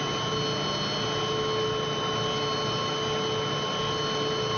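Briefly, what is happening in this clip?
WT62 high-frequency spindle of a dental milling machine cutting ceramic: a steady whine of several fixed pitches over a continuous hiss, the lowest pitch waxing and waning.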